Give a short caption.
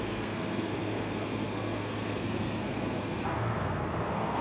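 Steady car-interior noise while stopped in traffic: a low engine hum under an even hiss.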